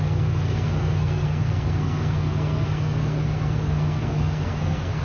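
Steady low hum of the cruise ship Mein Schiff 2's engines and machinery, with a haze of wind noise over it.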